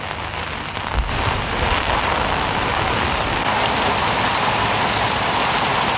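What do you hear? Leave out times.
Steady rain hiss, the sound changing abruptly several times between shots.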